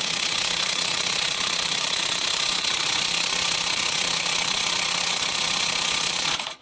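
DeWalt 20-volt XR cordless impact driver hammering a bolt down on a snow plow blade. It runs in one continuous burst of rapid impacts for about seven seconds, then stops.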